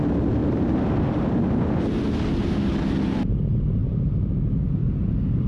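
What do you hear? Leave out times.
Yamaha sport-bike engines running in a string of short cuts.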